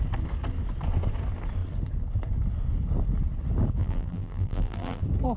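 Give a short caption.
Mountain bike ridden fast down a rocky dirt trail: wind buffeting the camera microphone as a heavy steady rumble, with tyres crunching over dirt and stones and the bike knocking and rattling over bumps.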